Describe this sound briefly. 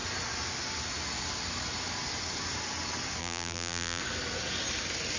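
A Bachmann HO-scale diesel locomotive pulling freight cars around a track oval: a steady running hum and rolling-wheel noise.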